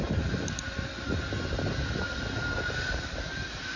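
Outdoor ambience: an irregular low rumble, typical of wind buffeting the microphone, with a steady high-pitched whine running through it.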